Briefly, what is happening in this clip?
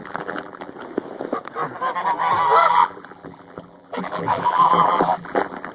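Greylag geese honking in repeated loud bouts of calls.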